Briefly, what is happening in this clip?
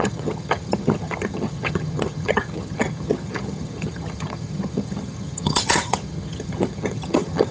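Close-miked biting and chewing of a frozen chocolate ice cream bar with a hard, nut-studded chocolate coating.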